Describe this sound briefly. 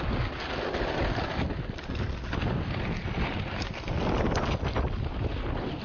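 Strong gusty wind buffeting the camera microphone on a small open sailing boat in a freshening breeze, with water rushing along the hull.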